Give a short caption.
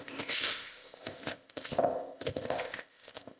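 Hands handling a rubber-cased external battery pack and its plastic packaging: scattered clicks and taps.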